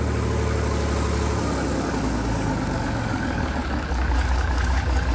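Lister HRW6 six-cylinder water-cooled marine diesel engine running on its own, off the boat. A steady run gives way, from about four seconds in, to a heavier low pulsing beat at idle.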